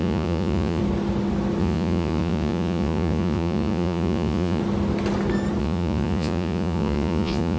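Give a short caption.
Steady mechanical hum of a running motor or fan, holding two low tones.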